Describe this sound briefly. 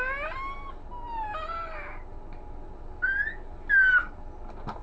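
Baby vocalizing.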